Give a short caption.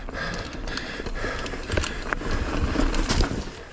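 Mountain bike ridden fast over a dirt singletrack: tyres running over dirt and leaves, and the bike knocking and rattling over bumps.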